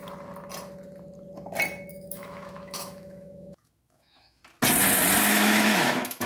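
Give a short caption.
Soaked, peeled almonds dropped by hand into a steel mixer-grinder jar, clinking a few times over a faint steady hum.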